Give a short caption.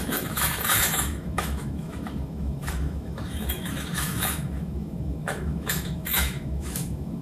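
Small metal screws and mounting brackets being handled in and out of a plastic bag: scattered crinkling of the bag and light metallic clicks, in several short bursts over a steady low hum.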